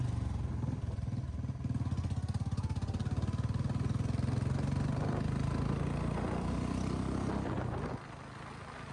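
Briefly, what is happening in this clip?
Royal Enfield Bullet 350's single-cylinder engine running as the motorcycle is ridden.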